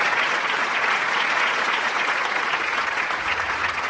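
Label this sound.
applause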